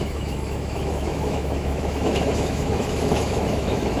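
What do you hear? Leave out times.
Caterpillar 120H motor grader's diesel engine running under load as it moves forward, with the rough crunch and scrape of its blade spreading loose rock and soil.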